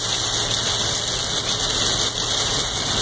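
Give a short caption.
Heavy rain hitting a pickup truck's windshield and cab, heard from inside the cab, over steady engine and road noise as the Dodge Ram drives through a thunderstorm.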